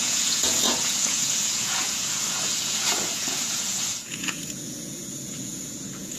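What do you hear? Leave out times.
Sliced onions dropped into hot oil in a wide metal pan, sizzling loudly at once, with clinks and scrapes of a slotted metal ladle stirring them.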